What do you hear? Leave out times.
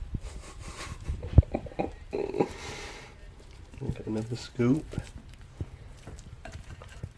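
Metal spoon scooping cottage pie out of a ceramic baking dish and onto a plate.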